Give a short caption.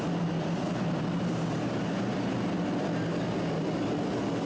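A JR West 500 Series Shinkansen pulling out of a station and accelerating past along the platform: a steady rumble and hiss of the train rolling by.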